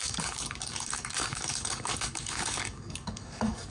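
Trading card pack wrapper crinkling as it is torn open and the cards are pulled out, then a single sharp knock near the end.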